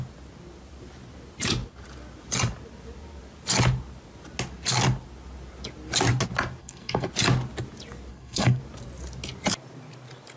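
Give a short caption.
White foam-bead slime (floam) squeezed and kneaded by hand, crunching and crackling in dense bursts.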